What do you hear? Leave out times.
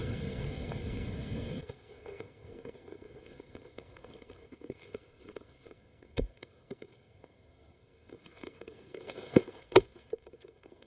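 Hands working a plastic bottle, sticks and dry leaves into a burrow entrance to set a bottle trap: scattered crinkling and scraping, with a couple of sharp knocks.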